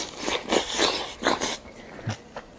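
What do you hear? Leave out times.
Close-miked eating: a person chewing and crunching food, with a steady run of small crisp clicks.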